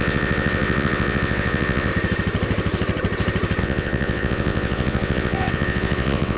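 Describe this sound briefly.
Quad bike (ATV) engine running steadily at low speed, an even rapid chugging with no revving.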